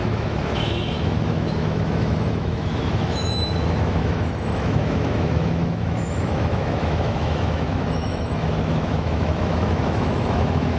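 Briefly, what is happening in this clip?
Inboard diesel engines of abras, wooden water taxis, running steadily at low speed: a constant low drone.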